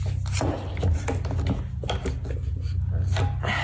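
Irwin Quick-Grip one-handed bar clamps being squeezed tight onto a wood block: a string of irregular sharp clicks and knocks from the trigger and jaws, the loudest about half a second in.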